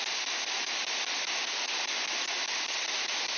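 Spirit box radio sweep played through a small Altec portable speaker: loud, steady static hiss with faint regular clicks as it scans through the stations.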